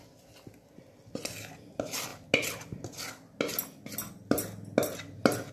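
Thick cake batter being scraped out of a plastic bowl into a metal cake tin: a series of short scraping strokes and light knocks, roughly two a second, starting about a second in.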